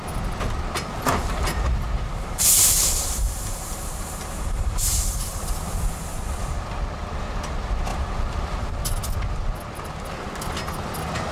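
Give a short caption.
Heavy diesel engine of an 8x8 trial truck working at low speed as the truck crawls over rocks and ruts, its level rising and falling with the throttle.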